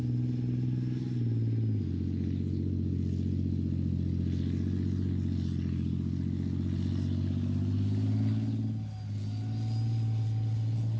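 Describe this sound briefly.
Challenger 1 tank's Rolls-Royce CV12 turbocharged diesel engine running as the tank drives into position.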